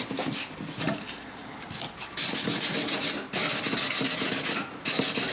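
Nail buffer block rubbing across a fingernail in quick back-and-forth strokes, several a second, with a few short pauses: buffing off the nail's natural shine to prepare it for a repair.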